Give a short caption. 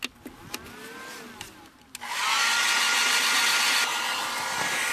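A run of clicks and knocks.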